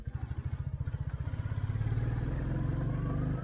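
Motorcycle engine running with a rapid even beat at low speed, the revs climbing in the second half with a faint rising whine, then easing briefly near the end.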